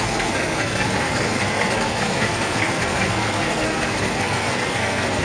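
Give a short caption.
Several 1960s tractor engines idling and running together: a recorded concert piece for a tractor ensemble, played back over a lecture-hall sound system.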